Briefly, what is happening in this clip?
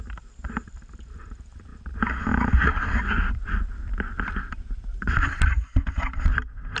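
Water sloshing around a small boat hull over a low wind rumble on the microphone.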